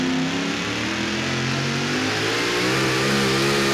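Supercharged engine of a super modified four-wheel-drive pulling truck revving as it takes up the sled and starts its pull, its pitch climbing slowly. About two and a half seconds in, the engine grows fuller and louder and a high whine rises above it.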